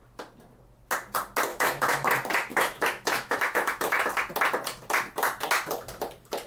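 A group of people clapping, starting about half a second in and dying away near the end.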